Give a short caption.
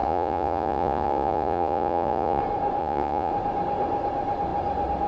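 Diesel train running steadily along the track: an even rumble with a constant high whine held at one pitch throughout.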